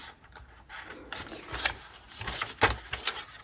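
Paper and card of a handmade junk journal rustling as its pages and tucked tags are handled and turned by hand: a run of short, soft rustles, the loudest about one and a half and two and a half seconds in.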